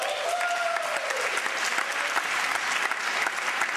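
Audience applauding steadily, starting suddenly as a speech ends. A single long cheer falls in pitch above the clapping over the first second and a half.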